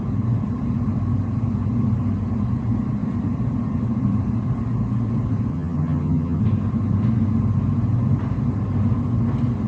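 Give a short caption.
Steady low hum of a ship's machinery heard on its bridge.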